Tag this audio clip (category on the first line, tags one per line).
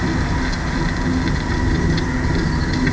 Soundscapes > Nature
nature
weather-data
phenological-recording
modified-soundscape
alice-holt-forest
natural-soundscape
data-to-sound
field-recording
sound-installation
raspberry-pi
Dendrophone
artistic-intervention
soundscape